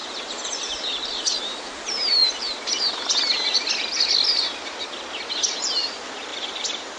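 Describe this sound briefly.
Birds chirping.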